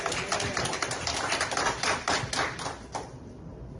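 Scattered hand-clapping from a small church congregation, a quick irregular patter that dies away about three seconds in, leaving quiet room tone.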